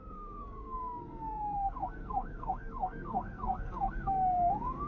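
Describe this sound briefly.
Emergency-vehicle siren alternating between a slow wail and a fast yelp, over a low rumble.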